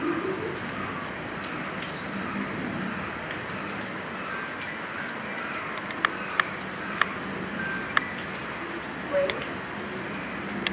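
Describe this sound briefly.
Steady rain falling, an even hiss throughout.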